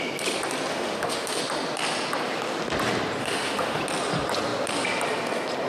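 Table tennis rally: the ball clicks off bats and table in a quick, even run, about two to three strikes a second, until the point ends shortly before the end.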